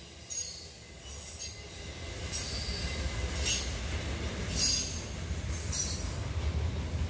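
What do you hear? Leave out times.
Double-stack intermodal freight cars rolling past close by: a steady low rumble of steel wheels on rail, broken by frequent short, high-pitched wheel squeals.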